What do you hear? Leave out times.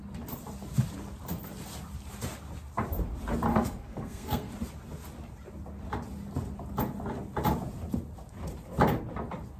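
Yearling Percheron horses shifting about in a wooden stall while being handled: scattered knocks and thumps of hooves and bodies against the boards, with rustling.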